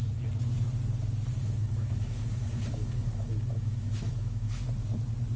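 An engine running steadily with an even, unchanging low hum, plus a few faint clicks.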